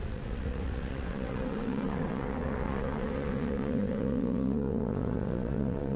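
A car overtaking close by and pulling ahead: a steady engine hum with tyre noise on the wet road, swelling as it passes about two and a half seconds in. Under it, a constant low rumble of wind on the microphone.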